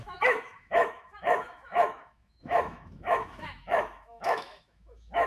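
Dog barking repeatedly, about two barks a second: nine sharp barks in all, broken by two short pauses.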